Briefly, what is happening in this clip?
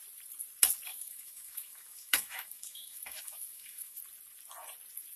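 Chorizo and beans sizzling in a nonstick frying pan while a metal spoon stirs them, with several sharp knocks of the spoon against the pan.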